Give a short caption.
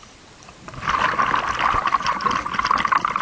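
Scuba regulator exhaust bubbles heard underwater.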